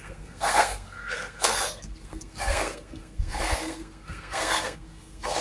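A pet brush stroking through a cat's fur: soft, scratchy swishes, one about every second.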